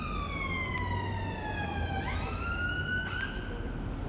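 Siren of an emergency vehicle in wail mode: a long tone falling slowly in pitch, then sweeping up sharply about two seconds in and holding before it fades, over a steady low rumble of street traffic.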